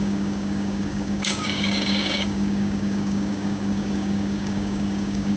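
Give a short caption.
A high-voltage electric arc of about 40,000 volts between electrodes in a boiling flask, fired in short pulses by a microcontroller.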